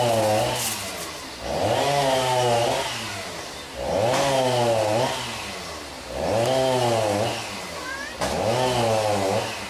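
Domestic cat giving a series of low, drawn-out yowls, six of them, each about a second long and about two seconds apart, the pitch bending within each call.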